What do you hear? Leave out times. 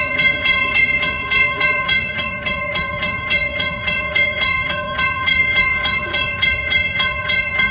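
Railway grade-crossing warning bell ringing in a rapid, steady rhythm while the crossing signals are active, warning of an approaching train.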